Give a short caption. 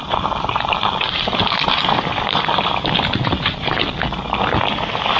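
Thick butter chicken sauce simmering in a small metal pot on a gas canister stove, bubbling with many small irregular pops over a steady hiss.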